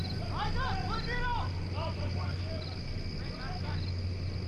Soundscapes > Urban
An Outdoor Evening College Soccer Practice. Background ambiance. High school. College. Night practice. Sports. A couple makes out near the soccer practice. Someone spies on a player. A drug deal under the bleachers. Anything you want! You're welcome! :) Recorded on Zoom H6 and Rode Audio Technica Shotgun Mic.